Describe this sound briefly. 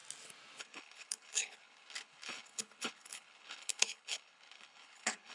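Knife cutting a cucumber and pieces being handled on a kitchen counter: scattered sharp clicks and taps at irregular intervals.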